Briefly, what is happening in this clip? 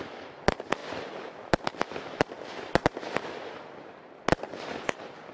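Lesli 'Pulp Fiction' 56-shot fireworks cake firing: a single shot.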